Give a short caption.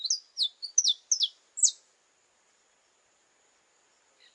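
Saffron finch (canário-da-terra) singing.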